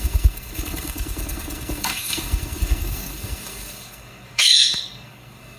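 Indian ringneck parakeet taking off and flying, its wings flapping in quick beats for about three and a half seconds. About four and a half seconds in, it gives one loud, short squawk.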